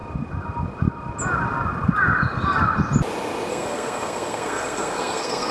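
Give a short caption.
A crow cawing several times, with brief high chirps of small birds in between.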